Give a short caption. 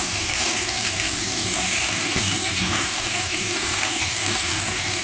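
Cut small onions sizzling in hot refined oil in a frying pan: a steady hiss that starts suddenly as they go into the oil, with scattered small crackles.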